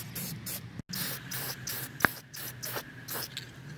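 Aerosol can of Rust-Oleum clear coat spraying in short repeated hisses. A single sharp click sounds a little past the middle.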